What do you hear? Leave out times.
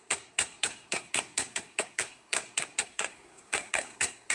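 Claw hammer tapping lightly on a white plastic pet-door frame, driving its pegs into their holes through the screen mesh.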